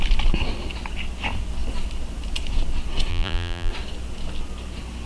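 Light clicks and taps of a small plastic dropper bottle of acrylic paint being handled and opened over a mixing cup. The clicks come in a quick run in the first second or so, then only now and then, over a steady low hum.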